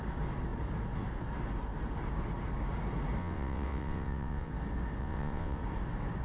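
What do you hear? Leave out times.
A semi-truck running at road speed.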